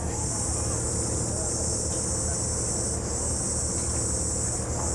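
Loud, high-pitched chorus of crickets trilling continuously, dropping out briefly about three times, over a low steady engine hum.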